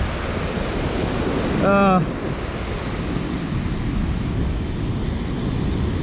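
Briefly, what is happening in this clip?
Surf breaking and washing up a sandy beach, with wind buffeting the microphone.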